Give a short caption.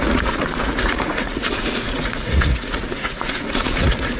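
Mountain bike riding fast down a dirt flow trail: steady rushing tyre and wind noise.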